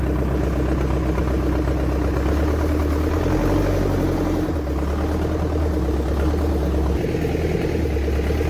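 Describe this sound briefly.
Case 580 backhoe loader's diesel engine running under load as it tows a stuck pickup truck out of a mud rut on a strap.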